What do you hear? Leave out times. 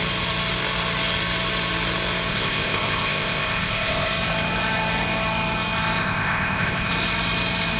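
Radio-controlled model helicopter flying, its rotor and drive giving a steady high whine.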